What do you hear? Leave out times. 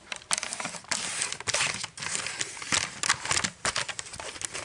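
Handling noise from a hand-held camera being picked up and carried across a small room.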